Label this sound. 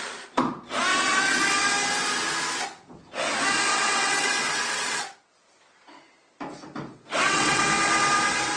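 power drill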